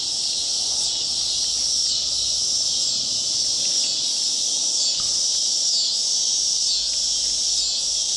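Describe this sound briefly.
Steady, high-pitched chorus of insects, slightly pulsing.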